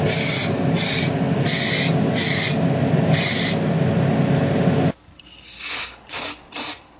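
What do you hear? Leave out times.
Short hissing bursts of spray paint, mostly in pairs, over a steady motor hum in a spray booth.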